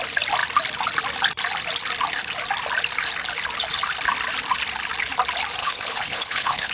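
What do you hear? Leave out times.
Shallow stream trickling over rocks.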